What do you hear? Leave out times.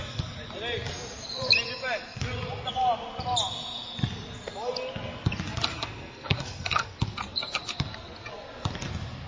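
Basketball shoes squeaking on a hardwood court.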